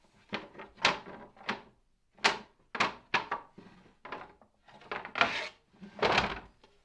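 Wooden skateboard decks clacking against one another as a hand flips through a stacked row of them, about a dozen irregular knocks, with a couple of longer scraping sounds in the second half as a deck is drawn out.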